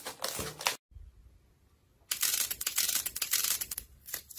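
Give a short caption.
Hands poking, kneading and squeezing slime.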